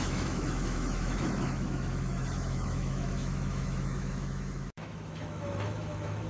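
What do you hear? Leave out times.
Backhoe loader's diesel engine running steadily while it knocks down sheet-metal stalls, with a few clanks of metal and debris.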